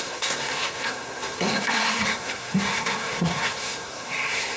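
Heavy ceramic fire ring of a Grill Dome kamado being set down and settled on the ceramic firebox: a series of knocks and scrapes of ceramic on ceramic, the loudest a little after three seconds in.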